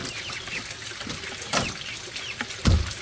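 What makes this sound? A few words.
chopping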